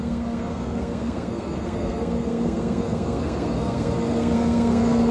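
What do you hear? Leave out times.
JR EF64 1000-series electric locomotive rolling slowly past close by, a steady machine hum from its running cooling blowers over wheel-on-rail rumble.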